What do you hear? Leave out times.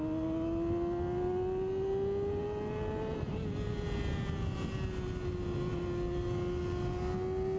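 Yamaha YZF-R6's 599 cc inline-four engine pulling hard under way, heard onboard with wind rush.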